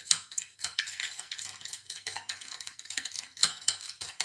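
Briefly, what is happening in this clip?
A metal fork rapidly beating egg and sugar in a ceramic bowl, the tines clinking and scraping against the bowl in a fast, continuous patter.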